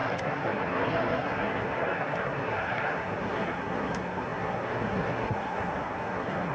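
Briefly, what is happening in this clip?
Jet airliner engines passing low on landing approach.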